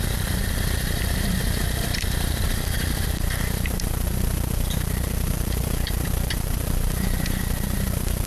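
Motorcycle engine idling at a standstill, a steady low rumble, with a few sharp clicks and light rattles scattered through it.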